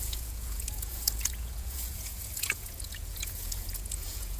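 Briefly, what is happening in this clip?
Hands sloshing and splashing through shallow muddy water while groping for fish, with scattered small splashes and clicks over a low steady rumble.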